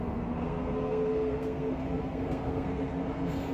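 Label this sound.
trolleybus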